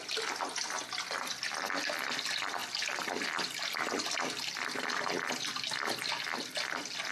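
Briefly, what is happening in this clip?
Water trickling and gurgling as it drains through the central standpipe of a pebble-filled aquaponics grow bed, a dense run of small splashes.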